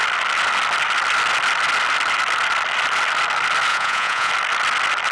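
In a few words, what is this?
ATV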